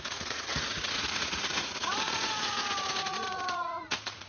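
Consumer fireworks crackling in a dense, rapid stream of pops for about four seconds, with a long, steady, slightly falling tone over them from about halfway through. A few sharp cracks come just after four seconds as it dies down.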